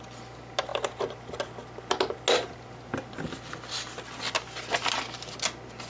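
Scattered plastic clicks and knocks from a FrSky Taranis QX7 radio transmitter's case being handled, about a dozen in all, the loudest about two seconds in, over a faint steady hum.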